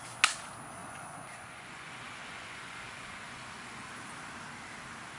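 A single sharp crack, a very short hard impact about half a second in, over a steady outdoor background hiss.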